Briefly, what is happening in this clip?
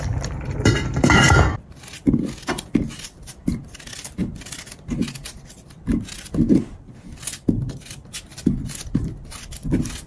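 Kitchen food-preparation sounds.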